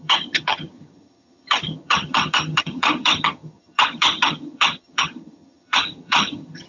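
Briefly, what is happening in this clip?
Writing on a board by hand.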